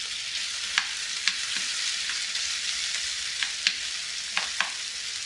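Raw shrimp sizzling steadily in hot olive oil in a skillet. A metal utensil clicks sharply against the pan about seven times as the shrimp are spread out.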